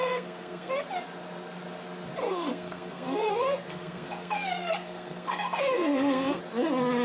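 Scottish terrier puppy "talking": a string of about seven short, whining, grumbling vocalisations that swoop up and down in pitch. A steady low hum runs beneath.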